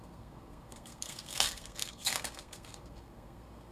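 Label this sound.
card pack wrapper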